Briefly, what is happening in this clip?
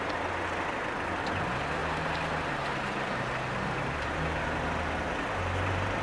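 Street traffic: a steady rumble.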